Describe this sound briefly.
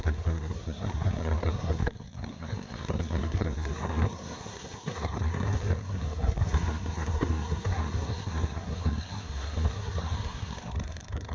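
Wind buffeting a bicycle-mounted action camera's microphone while riding, a heavy low rumble with a hiss over it, mixed with tyre noise on rough concrete.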